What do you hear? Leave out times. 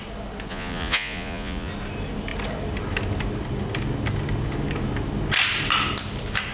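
A LEGO brick-shooting AN-94 replica firing: sharp plastic snaps of the mechanism going off, singly and in quick clusters of two to four, with small bricks clattering.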